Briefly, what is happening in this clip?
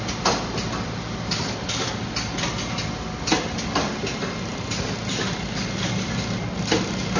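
Lensh LS 7051B automatic rib-making lockstitch unit running: a steady hum from the sewing head and feed mechanism, with frequent sharp clacks and knocks from the machine's moving parts at irregular intervals.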